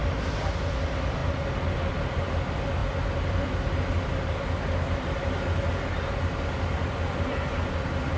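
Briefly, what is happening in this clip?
Diesel locomotive engine of a MARC MP36PH-3C running steadily as it moves slowly away. It is a deep, even hum with a steady higher whine over it.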